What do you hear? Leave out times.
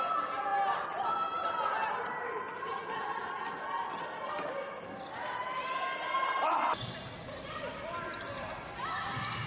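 Live basketball game sound in an echoing, nearly empty gym: a ball bouncing, short squeals of sneakers on the hardwood and players calling out.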